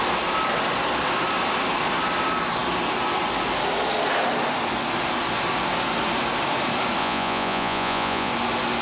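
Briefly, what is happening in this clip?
Screw press and surrounding processing-plant machinery running steadily and loudly as the press discharges egg-shell press cake.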